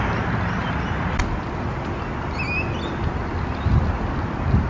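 Birds chirping outdoors, two short bursts of quick notes, about halfway through and again near the end, over a steady low rumble with two soft thumps between them.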